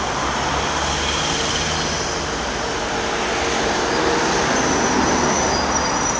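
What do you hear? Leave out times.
Steady city road traffic noise: a low engine rumble under an even hiss, with faint short high squeaks now and then.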